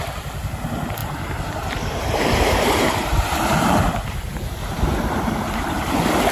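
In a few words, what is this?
waves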